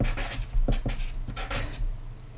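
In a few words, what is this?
marker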